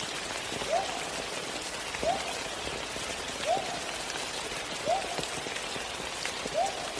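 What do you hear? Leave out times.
Steady rain.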